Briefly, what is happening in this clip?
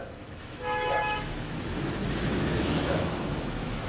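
Street traffic.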